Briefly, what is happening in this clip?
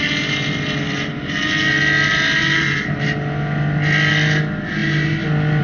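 Porsche flat-six race engine heard inside the cockpit, pulling hard under acceleration, its pitch climbing and dropping back with gear changes and lifts through the corners.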